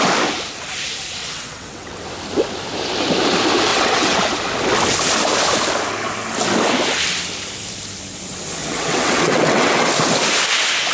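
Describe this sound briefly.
Small waves breaking and washing up over a pebble beach.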